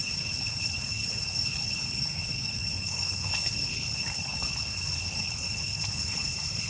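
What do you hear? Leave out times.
Insects droning steadily in forest trees, one high unbroken tone with a fainter higher one above it, over a low background rumble.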